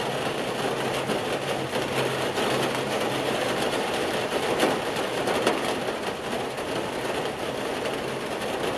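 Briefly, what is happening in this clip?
Rain pattering steadily on a car's roof and windshield, heard from inside the cabin as a dense, even patter of fine drops.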